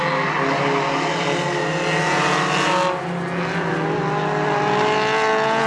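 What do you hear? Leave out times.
Several stock car engines running hard on a short oval. Their pitches overlap and rise and fall in repeated sweeps as the cars accelerate and ease off.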